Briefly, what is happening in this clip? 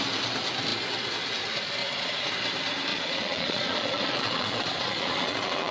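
Hornby OO-gauge model trains running on the layout.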